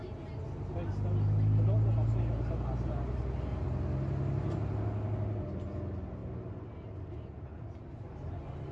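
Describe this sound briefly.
Bristol RELL6G bus's rear-mounted Gardner six-cylinder diesel engine, heard from inside the saloon as the bus drives along.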